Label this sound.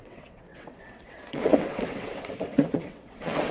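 pine branches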